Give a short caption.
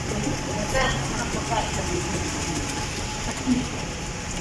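Steady low rumble of a large airport terminal's background noise, with faint scattered voices and a few soft knocks.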